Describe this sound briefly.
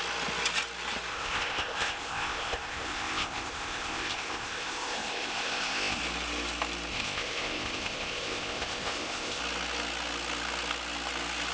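A homemade shaker box deck running, with a steady mechanical hum and rattle from the vibrating deck and the hiss and splash of water spraying from a PVC spray bar onto gravel on the classifier screen.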